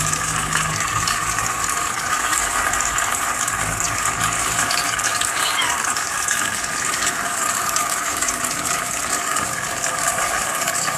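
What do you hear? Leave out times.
Freezing rain falling steadily on icy paving, a continuous fine pattering hiss.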